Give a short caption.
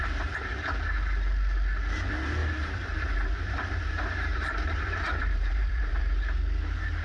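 Off-road vehicle engine running hard at speed, with heavy wind buffeting and rumble on an action camera's microphone and a few short knocks from the rough track.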